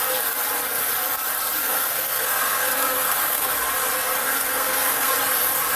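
Hose spray nozzle jetting water onto the inside walls of a brewing vessel to rinse off trub residue: a steady hiss of spray.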